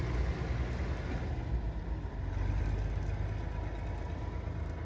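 Swaraj 855 tractor's three-cylinder diesel engine running close by: a loud, steady low rumble.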